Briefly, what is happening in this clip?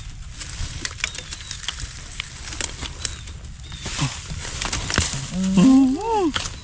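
Crackling and snapping of dry bamboo leaves and twigs, with machete strokes, as a wild bamboo shoot is cut out at its base.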